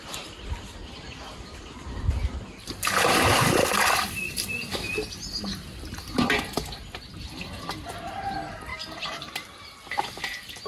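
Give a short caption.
Water splashing and sloshing as greens are swished by hand in a metal basin.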